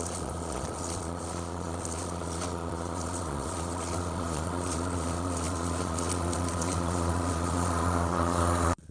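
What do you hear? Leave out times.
Foil pouch of two-part fence post backfill foam being kneaded and shaken to mix its components, crinkling in a quick even rhythm over a steady low rumble.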